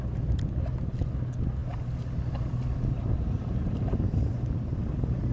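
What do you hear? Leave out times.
Sailboat's inboard auxiliary engine running steadily as the boat motors slowly, with wind on the microphone.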